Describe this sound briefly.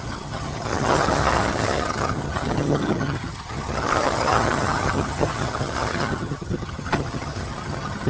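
Skis sliding and scraping over groomed snow.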